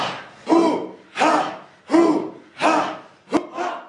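A group of people giving short, forceful voiced exhalations in unison, about three every two seconds, with a sharp click near the end.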